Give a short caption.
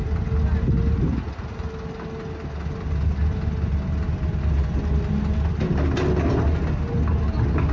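Heavy construction machinery at work: a diesel engine running with a steady low rumble and a steady whining tone.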